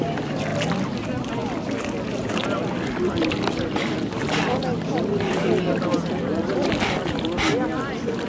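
Indistinct voices of people talking in the background, over the small lapping of lake water at the shore.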